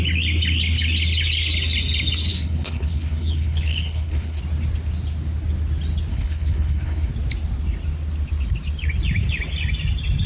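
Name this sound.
bird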